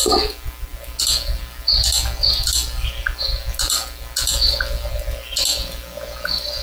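Computer mouse clicking: about seven separate sharp clicks, some close together, over a faint low hum.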